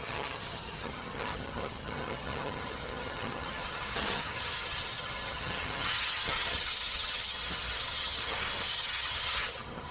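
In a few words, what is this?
cutting torch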